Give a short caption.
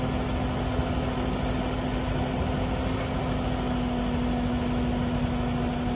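Merlo P40.17 telehandler's diesel engine idling steadily.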